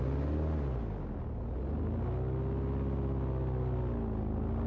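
Boat motor running under way, its pitch rising then falling away about a second in, then holding steady with a short dip in speed near the end.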